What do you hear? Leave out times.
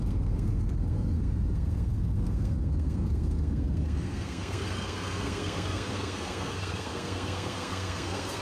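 Airliner cabin noise.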